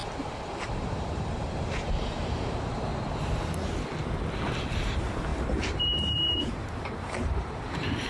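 A single steady high beep of under a second, about five and a half seconds in, from a 2016 Honda Odyssey's power tailgate as it is triggered to open, over a low background rumble.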